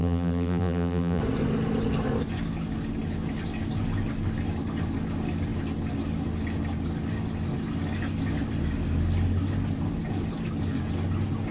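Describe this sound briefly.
HC Wine Glass 200 aquarium protein skimmer running: a steady pump hum under a dense rushing hiss of air and water churning into foam.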